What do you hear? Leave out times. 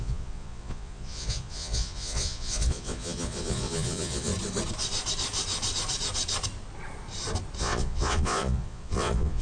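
A charcoal stick scraping and rubbing across medium-surface drawing paper, along with fingers smudging the charcoal.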